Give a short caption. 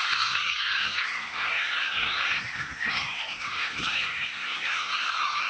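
Young Tasmanian devils screeching while they play-fight.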